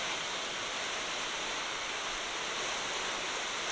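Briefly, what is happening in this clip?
Rushing floodwater of a swollen river running high and brown after heavy rain, churning through rapids and standing waves. A steady, even rush with no breaks.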